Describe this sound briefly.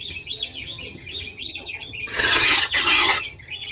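A trowel scraping and smoothing wet cement mortar.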